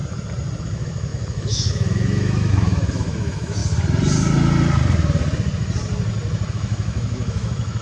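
A motor vehicle engine running, its low rumble swelling about one and a half seconds in, loudest around the middle, then easing off. A thin steady high tone and a few short high-pitched sounds lie over it.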